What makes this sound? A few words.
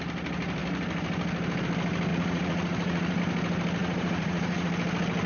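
boat engine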